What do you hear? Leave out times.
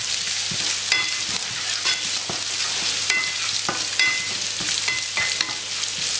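Chopped onion, garlic and green chilli sizzling in oil in a non-stick frying pan while being stirred, with many short scrapes and taps of a spatula against the pan, some ringing briefly.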